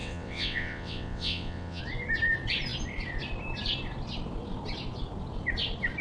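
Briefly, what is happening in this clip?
Songbirds singing.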